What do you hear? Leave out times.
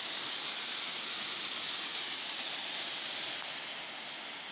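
Waterfall plunging into a pool.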